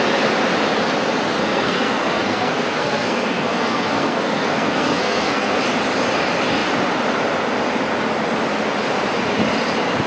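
Boeing 777-300ER's GE90-115B jet engines running at taxi power, a steady, even hiss with no change in pitch.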